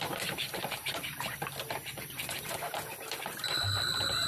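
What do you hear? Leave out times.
Light splashing, dripping and small knocks as a hand gropes inside a woven bamboo fish trap held in shallow water.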